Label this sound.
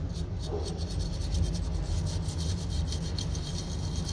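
brush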